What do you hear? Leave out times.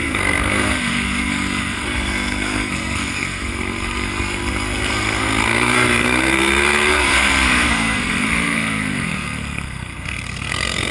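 Supermoto motorcycle engine at race pace, heard close up from the rider's helmet.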